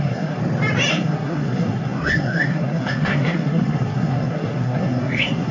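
Rose-ringed parakeet giving several short, high calls, some in quick pairs, over a steady low hum.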